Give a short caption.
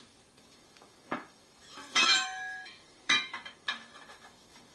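Steel parts of a wine rack clinking and tapping as the threaded bars are fitted into the steel end plates and square nuts are put on.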